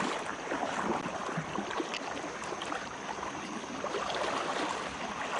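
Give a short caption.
Shallow river water rushing and lapping just below the microphone.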